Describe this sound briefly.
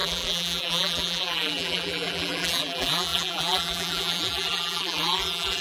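Two-stroke gasoline chainsaw cutting through a teak log. The engine pitch keeps climbing and dropping as the chain bites into the wood and eases off.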